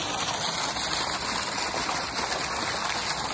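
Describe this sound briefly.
Water fountain running: a steady, even splashing of falling water.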